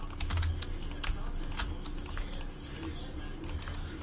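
Typing on a computer keyboard: a run of light, irregular keystrokes.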